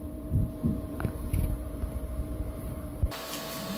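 Creality CR6-SE 3D printer running its automatic bed leveling: a faint steady hum of its fans and motors with a few soft knocks and one sharp click. About three seconds in, the hum cuts off to a quieter background.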